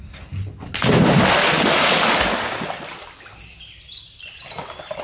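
A dog plunges into the water about half a second in with a loud splash, followed by churning water that fades as it swims off.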